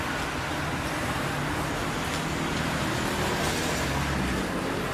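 Street traffic: a steady wash of passing road vehicles with the low hum of engines running.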